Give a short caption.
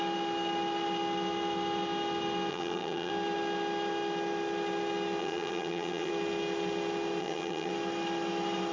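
Router spindle on a CNC gantry running steadily with a high whine, milling a pocket into a laminated panel.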